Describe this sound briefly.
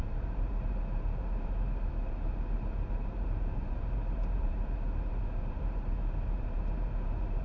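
Steady tyre and engine noise inside a car's cabin at highway speed.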